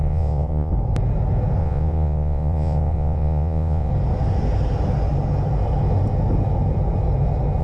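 Road bike rolling along asphalt at about 25 km/h, heard from a handlebar-mounted GoPro: a steady, loud low rumble of wind on the microphone and tyres on the road surface.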